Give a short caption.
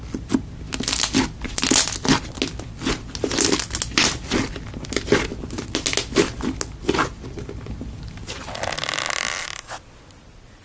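Thick, soft slime being stretched, folded and squeezed by hand, giving a quick run of sharp clicks and pops.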